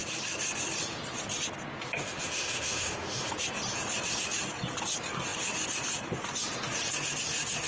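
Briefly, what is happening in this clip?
Dough being rolled out thin with a rolling pin.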